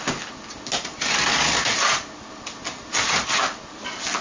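Knife slicing through the packing tape on a cardboard shipping box, in several scraping strokes, the longest about a second in.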